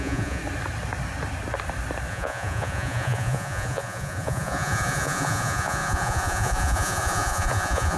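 Steam locomotive running in slowly from a distance: a low rumble, with a hiss that comes up about halfway through. Irregular sharp ticks of raindrops dripping close by.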